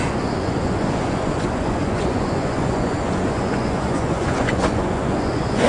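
Steady wind blowing across the microphone. About five and a half seconds in comes a brief, louder rustle of a nylon tent bag being handled.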